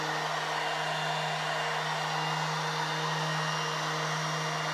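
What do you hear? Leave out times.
Electric random orbital sander with a fleece buffing pad starting up.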